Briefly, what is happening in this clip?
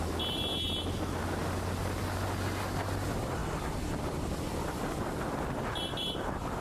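Motorcycle engine running in dense city traffic, with a steady rush of wind and road noise. Short vehicle-horn toots come from time to time, about seven over the stretch, some in quick pairs.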